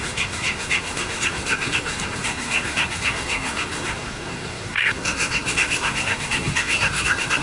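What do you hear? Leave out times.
Pentel Brush Sign Pen Twin marker's brush tip scribbling colour swatches on paper: faint, rapid scratchy strokes in several runs with short pauses between them.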